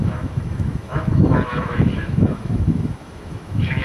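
Wind buffeting the microphone, with a short stretch of a voice through a horn loudspeaker in the middle.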